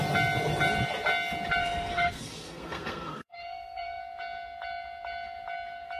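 A train passes with a low rumble while a Japanese level-crossing bell rings. The bell is a steady pitched tone struck a little over twice a second. The sound cuts out abruptly about three seconds in, and the crossing bell then rings on alone, quieter.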